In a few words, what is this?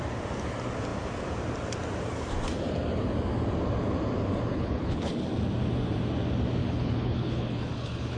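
ambient noise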